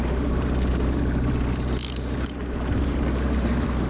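Outboard motor running steadily, with water splashing as a hooked brown trout thrashes at the surface beside the boat, the loudest splash about one and a half seconds in.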